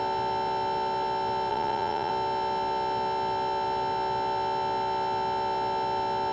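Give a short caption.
Single electric motor and propeller of an E-Do Model SkyEye plane, picked up by its onboard camera: a loud, steady whine that holds one pitch throughout.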